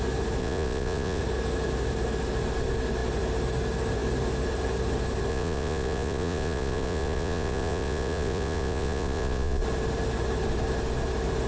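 Airbrush compressor running steadily with a continuous hiss of air through the airbrush as primer is sprayed. A brief knock about nine and a half seconds in, with two smaller ones just after.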